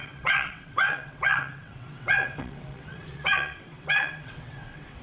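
A small dog barking: seven short, high-pitched barks, five in quick succession over about two seconds, then two more after a pause of about a second, with a steady low hum underneath.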